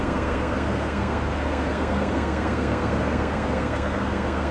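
Steady room noise: an even hiss over a low hum, unchanging throughout, with no distinct events.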